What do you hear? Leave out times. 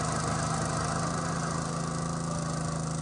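Kohler engine of a Gravely 60-inch 20 hp hydrostatic riding mower running steadily.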